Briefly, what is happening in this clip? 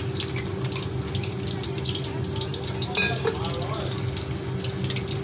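Battered chicken pakora pieces deep-frying in hot oil in a kadai: a dense, steady crackle and sizzle, over a steady low hum.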